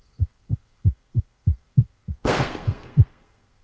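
A single rifle shot about two and a half seconds in, its report trailing off over most of a second. Under it runs a steady string of low thumps, about three a second.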